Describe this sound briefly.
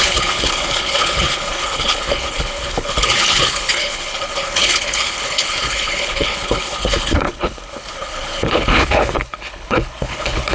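Mini bike's small engine running steadily under a rider.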